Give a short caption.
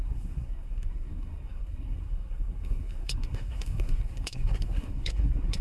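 Car cabin noise while driving: a steady low rumble of engine and tyres on the road.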